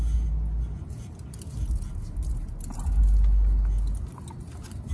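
Hands unscrewing a motorcycle oil filter and handling crinkling aluminium foil, with small scattered clicks and taps. A low rumble of wind on the microphone comes and goes in gusts and is the loudest sound.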